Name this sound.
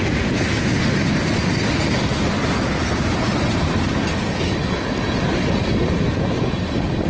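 freight train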